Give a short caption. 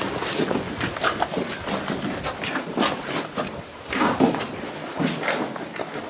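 Footsteps and clothing rustle of several people walking through a narrow cave tunnel: irregular scuffs, shuffles and small knocks.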